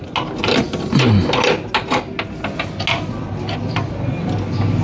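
Irregular metallic clicks and clinks of bolts and a socket wrench being handled against the engine mount bracket, some taps ringing briefly.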